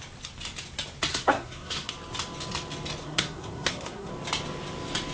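A small dog's claws clicking irregularly on a hardwood floor as it hops about on its hind legs, with one short falling squeak about one and a half seconds in.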